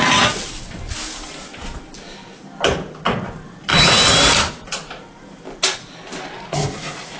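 Cordless drill/driver running in short bursts to back screws out of a dryer's sheet-metal panel. The longest run, about half a second, comes a little past the middle. Clicks and knocks of the tool and panel being handled fall in between.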